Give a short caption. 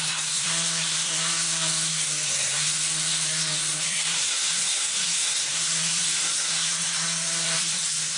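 DeWalt cordless random orbit sander with 40-grit paper running steadily at full speed, its pad grinding against a concrete-block wall to sand excess mortar off the block faces.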